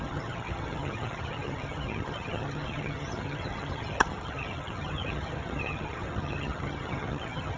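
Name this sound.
golf putt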